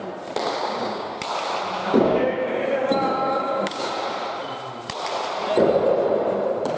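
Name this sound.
pelota ball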